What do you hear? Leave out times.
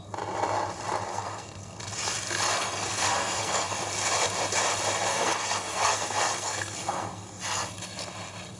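Hands crushing moulded blocks of dry stony sand: gritty crunching and crackling as the blocks break, with loose grit pouring down through the fingers onto the pile.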